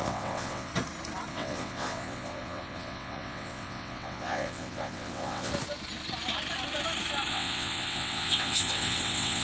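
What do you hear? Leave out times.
Farm tractor running as it tows two trailers loaded with sugarcane slowly past, the engine and rolling trailers giving a steady rumble.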